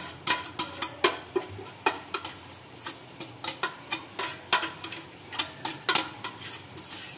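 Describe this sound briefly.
A spoon tapping and scraping against a cooking pan in many irregular sharp clicks as leftover chicken keema is added to the sauce.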